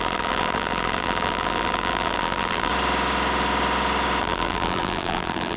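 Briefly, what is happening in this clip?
Deutz F3L912 air-cooled three-cylinder diesel engine running.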